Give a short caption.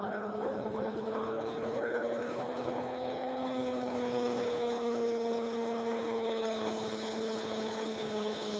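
Dodge Ram pulling truck's turbocharged Cummins diesel running at full throttle under the load of a pulling sled, a hard steady engine note with a high whistle over it, its pitch sagging lower as the sled bogs it down.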